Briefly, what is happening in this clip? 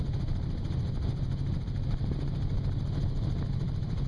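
Helicopter cabin noise with the doors off: a steady, loud drone of rotor and turbine engine.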